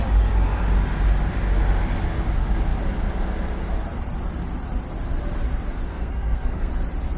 Via Federico Ricci - Almost NYE
few hours before midnight. not going to any party.
Liguria, Italia, 31 December